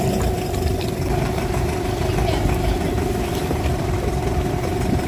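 Small boat's outboard motor idling steadily with an even, unchanging hum.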